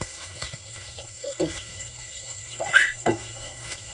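Chickens clucking: a few short calls, the loudest about three seconds in.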